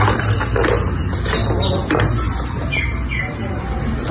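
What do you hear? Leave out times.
Kittens playing with a cardboard hole-box toy with balls inside: scattered taps and thumps on the cardboard.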